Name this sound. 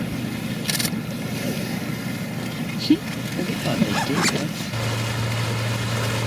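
outboard motor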